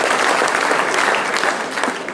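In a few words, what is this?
crowd applause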